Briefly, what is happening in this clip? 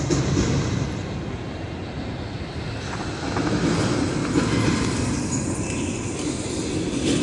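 Freight train cars rolling past, a steady rumble of steel wheels on rail with sharp clacks and knocks at irregular intervals.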